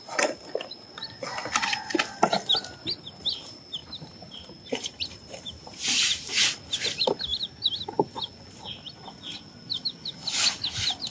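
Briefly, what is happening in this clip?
Chickens clucking, mixed with scattered clicks and clatters of plastic toy dishes being handled, over a steady high-pitched whine in the background.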